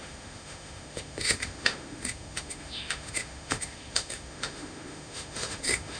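Small scissors snipping through sock fabric in a quiet series of short, irregular cuts. The snips begin about one and a half seconds in, with the loudest near the end.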